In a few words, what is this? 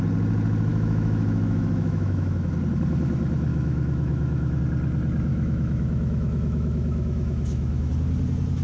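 car engine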